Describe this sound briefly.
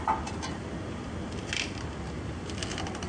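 Light clicks and knocks of a trimmer rack being handled, its parts tapping and fitting together.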